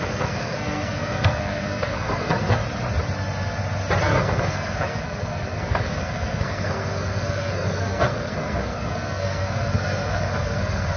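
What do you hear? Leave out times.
Komatsu hydraulic excavator's diesel engine running steadily, broken by a few short sharp knocks.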